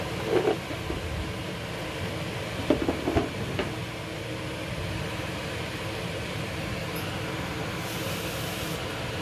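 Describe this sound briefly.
Onions and ground spices sizzling steadily in a non-stick frying pan.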